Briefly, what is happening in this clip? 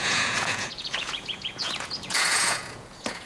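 Wire basket of baseballs rattling as it is carried, with footsteps on a dirt infield.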